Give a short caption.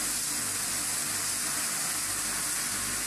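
Crate washing machine running: a steady hiss of water spraying inside the wash tunnel over the even hum of its geared conveyor motors.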